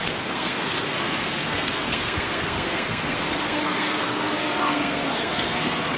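Steady outdoor background noise with faint scattered clicks and a few faint bird chirps. A distant animal call, one low held note, sounds for about two seconds a little past the middle.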